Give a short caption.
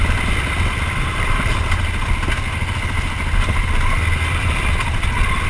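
Dirt bike engine running at low speed over rocky ground, heard from a helmet-mounted camera.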